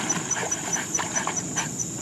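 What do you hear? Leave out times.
Insects chirping in a steady, rapid, even pulse, over the quieter sounds of a German Wirehaired Pointer swimming through pond water.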